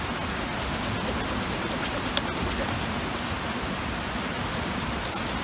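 Victorinox Swiss Army knife cutting at the base of a thin sapling stem: faint scratchy scraping of the blade on the wood, with a sharp click about two seconds in and another near the end.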